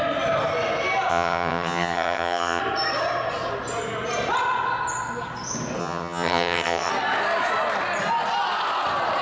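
A basketball dribbled and bouncing on a hardwood gym floor, with shoes squeaking and players' and spectators' voices echoing in the hall; the voices get louder just after six seconds in.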